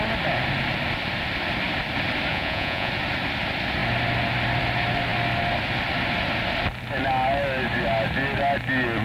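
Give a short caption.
CB radio receiver tuned to 27.025 MHz hissing with band static.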